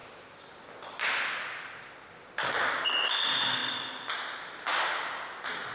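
A table tennis ball being struck and bouncing, a string of sharp, irregularly spaced pings that ring on in the hall. Several come in quick succession about two and a half seconds in.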